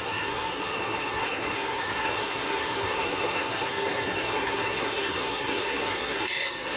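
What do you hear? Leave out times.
EP20 electric locomotive hauling a passenger train past.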